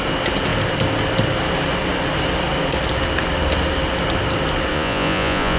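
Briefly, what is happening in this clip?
Computer keyboard being typed on: irregular key clicks, some in quick runs, over a faint steady hum.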